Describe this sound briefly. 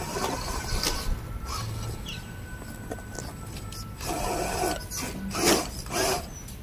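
Absima Sherpa RC crawler's small electric motor and gearbox whirring faintly in short bursts as it crawls onto the tree roots.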